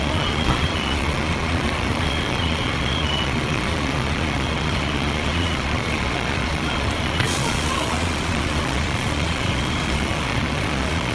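Fire engine's diesel engine running steadily, with a hiss of air that starts about two-thirds of the way through and lasts about three seconds.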